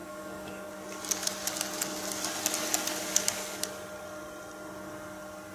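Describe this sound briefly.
N-scale model train running on its track over a steady electrical hum.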